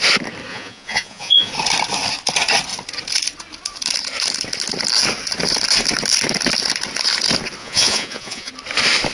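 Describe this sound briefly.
Packaging crinkling in bursts while small tin can badges are unpacked and handled, with a few sharp clicks of the metal badges being set down.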